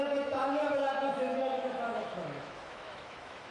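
A man's voice through a public-address system holding a long chanted call on a steady pitch, then falling in pitch and fading out near the end.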